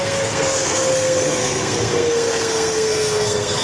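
Bombardier CC-144C Challenger jet on final approach, landing gear down, passing close by. Its two rear-mounted turbofans make a loud, steady jet noise with a whine that slowly falls in pitch as it goes past.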